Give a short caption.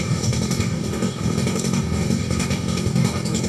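A small engine running steadily, a continuous even drone with no change in speed.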